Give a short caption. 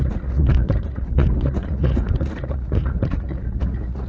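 Quick, irregular footsteps crunching on gravel over a low rumble.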